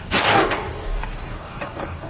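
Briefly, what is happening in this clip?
Cordless drill/driver with a 5/16 nut driver running in short bursts, in several groups, driving the screws that hold the access cover back on a Trane central air conditioner's outdoor unit.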